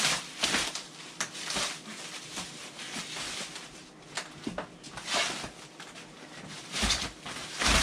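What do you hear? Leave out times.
Plastic stretch wrap being pulled, crinkled and torn off flat-packed MDF panels, with cardboard packaging rustling.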